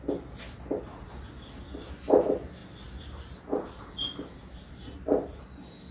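Marker pen writing on a whiteboard: about six short rubbing strokes, the strongest about two seconds in.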